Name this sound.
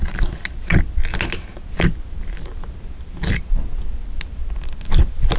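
slime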